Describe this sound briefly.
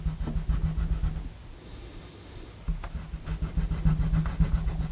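Colored pencil rubbed quickly back and forth on paper while shading.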